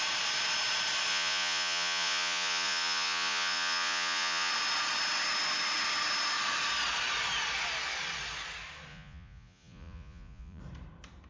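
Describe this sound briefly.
Corded electric drill with a hole saw running continuously, grinding a circular hole through a floor tile with a steady whine.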